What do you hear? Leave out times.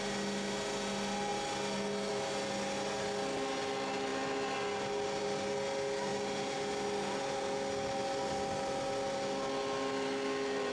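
ABA surface grinding machine running: a steady mechanical whine made of several held tones.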